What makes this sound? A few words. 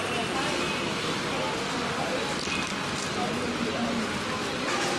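street ambience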